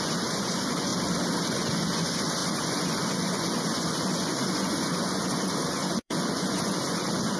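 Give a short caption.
Steady hiss of heavy rain falling.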